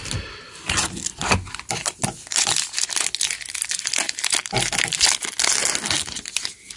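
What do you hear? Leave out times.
Foil trading-card pack wrappers being torn open and crinkled, and a stack of cards being shuffled through in the hands, in quick irregular crackles and rustles.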